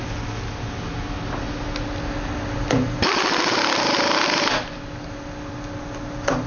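Pneumatic impact wrench hammering a clamp nut down on its stud for about a second and a half, about halfway in, with a second run starting near the end. A short click comes just before each run, over a steady shop hum.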